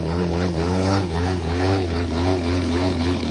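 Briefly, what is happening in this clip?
Model aerobatic plane's motor and propeller running hard, the pitch rising and falling with the throttle as it flies aerobatic manoeuvres and hangs on its propeller.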